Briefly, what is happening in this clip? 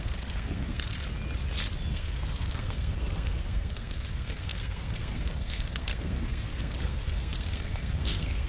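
Small kitchen knives peeling and cutting raw onions, potatoes and carrots: scattered soft scrapes and sharp clicks over a faint steady low rumble, with a few faint high chirps.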